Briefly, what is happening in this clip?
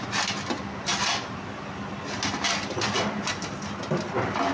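Hands kneading a stiff rice-flour thattai dough in a glass bowl: a faint, irregular run of soft squishes and light clicks against the bowl.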